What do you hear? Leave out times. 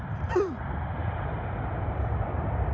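Jet airliner engines at high power on a takeoff, a steady roar with a high whine. It comes in two stretches, both cutting off abruptly.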